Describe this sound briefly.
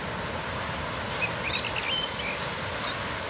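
Birds chirping and trilling in short scattered calls over a faint, steady rush of surf breaking at the foot of the cliffs.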